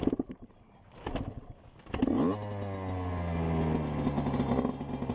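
Dirt bike engine starting: two short bursts, then it catches about one and a half seconds in with a quick rise in pitch and runs steadily for about three seconds before cutting out suddenly near the end.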